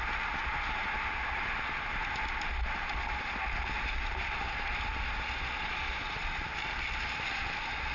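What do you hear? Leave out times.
Mountain bike ridden over a trail deep in dry fallen leaves: a steady rustling crunch of tyres through the leaves, with sharp knocks and rattles from the bike jolting over bumps.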